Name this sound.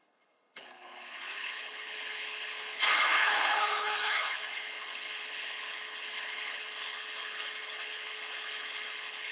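jointer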